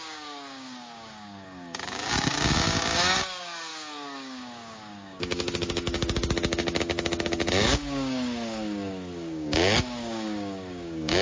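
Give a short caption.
Yamaha RD350 two-stroke twin with aftermarket expansion chambers, running steadily.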